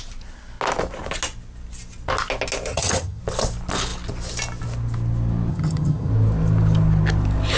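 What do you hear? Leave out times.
Handling sounds of cutting fabric on a worktable: scattered clicks, taps and scrapes of a pen and metal straightedge on a roll of muslin.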